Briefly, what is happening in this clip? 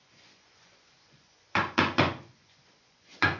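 Wood-carving chisel being struck into a wooden relief panel.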